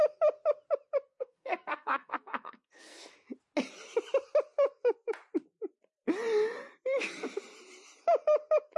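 A man laughing in fast, high-pitched 'ha-ha-ha' runs of about five pulses a second, three runs in all, each taken up after a loud gasping in-breath.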